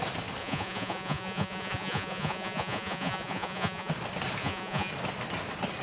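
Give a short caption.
Passenger coaches rolling past with their wheels clicking over the rail joints, a steady clickety-clack.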